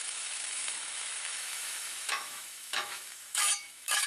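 Diced hash-brown potatoes sizzling on a steel griddle top while a steel spatula works through them. About two seconds in, four short, ringing metal strikes of the spatula on the griddle follow, roughly half a second apart.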